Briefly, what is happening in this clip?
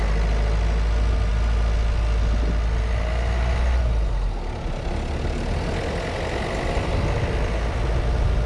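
Car driving: a steady low rumble of engine and road noise.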